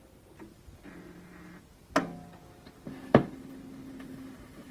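Onkyo CP-1028R turntable's automatic tonearm mechanism at work as it leaves one track and seeks another: a faint motor whir with two sharp clicks, about two seconds in and just past three seconds in.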